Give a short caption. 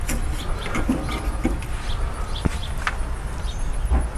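Metal spatula scraping and clinking against the Akorn kamado's cast-iron cooking grate as a smoked chicken is pried up and lifted off.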